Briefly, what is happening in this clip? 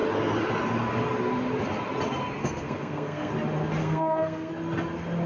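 Express train hauled by a WAP-7 electric locomotive gathering speed out of the station, heard from an open coach doorway.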